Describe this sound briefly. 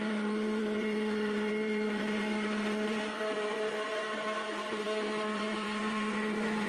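A 775 DC motor spinning a milling bit up through a homemade PVC milling table, whining steadily while a thin sheet is fed against it to cut out a curved shape, with a rough cutting noise over the hum.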